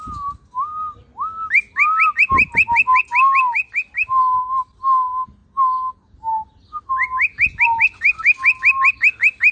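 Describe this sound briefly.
Cockatiel whistling its "alarm".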